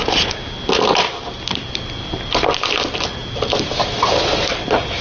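Packaging being handled and crinkled during unboxing: irregular rustles and crackles with small clicks and knocks, the loudest burst about a second in.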